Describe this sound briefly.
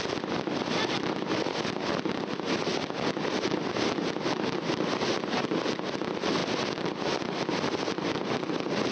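Fireworks display: a continuous, dense barrage of bangs and crackling from aerial shells bursting overhead, with no let-up.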